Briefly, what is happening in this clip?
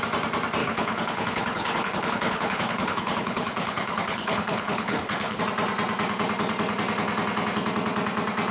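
Fairmont M19 speeder's horizontally opposed two-cylinder two-stroke engine running with a fast, even popping beat.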